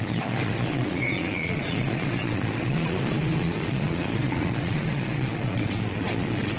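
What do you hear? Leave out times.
Busy street ambience: motor traffic, including motorcycle engines, running steadily, with scattered sharp knocks.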